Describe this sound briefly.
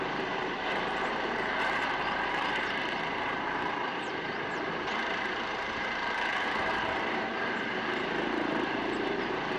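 Helicopter's turbine engine and rotor running as it lands: a steady whine over loud rushing noise.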